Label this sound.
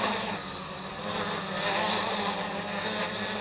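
quadcopter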